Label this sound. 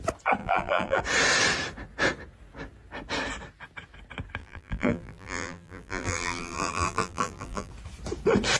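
laughter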